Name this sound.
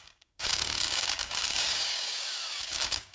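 impact wrench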